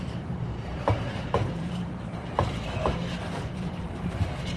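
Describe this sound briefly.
Container freight train's flat wagons rolling past: a steady low rumble, with repeated sharp clicks in small clusters as the wheelsets cross rail joints.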